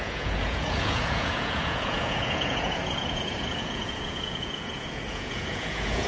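Road traffic noise along a village street, with wind buffeting the microphone in low gusts.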